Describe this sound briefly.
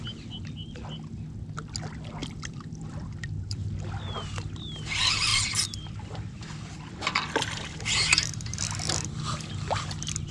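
Spinning reel cranked by hand in short bursts as line is wound in, giving a dozen or so brief rasping whirs with pauses between, over a steady low hum.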